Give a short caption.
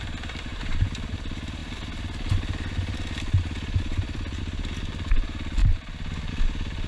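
Dirt bike engine running down a rough trail, revving up and down, with sharp knocks and clatter from the bike over the ground.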